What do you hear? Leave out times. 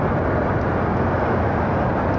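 Airbus A340-300's four CFM56-5C turbofan engines at takeoff thrust during the takeoff roll.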